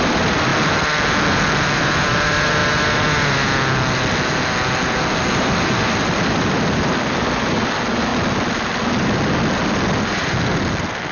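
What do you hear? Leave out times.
Hangar 9 Alpha 60 model airplane's engine and propeller running, picked up by an onboard camera along with wind rush.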